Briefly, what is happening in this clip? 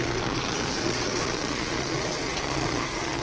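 Diesel engine of a Case 580E backhoe loader running under load while its front bucket pushes a wooden shed over gravel.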